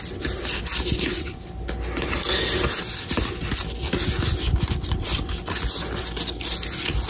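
A stack of 1987 Topps baseball cards being slid and fanned through by hand: faint scratchy rustling of cardboard on cardboard, with small clicks as card edges catch and snap past each other.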